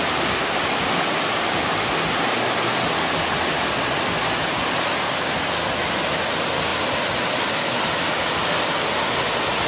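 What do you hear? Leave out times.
A cascading waterfall rushing loudly and steadily, an even wash of falling water loud enough to drown out voices.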